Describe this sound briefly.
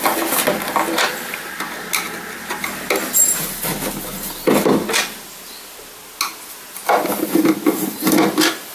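Hand screwdriver undoing the screws of a Sieg SC4 lathe's sheet-metal back panel.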